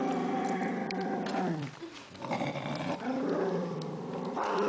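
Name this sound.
dog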